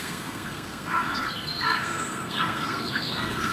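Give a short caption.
Wild birds calling and chirping.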